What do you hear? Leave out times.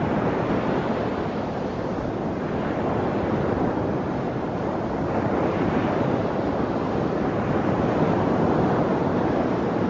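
Heavy surf breaking over black lava rocks in a strong swell.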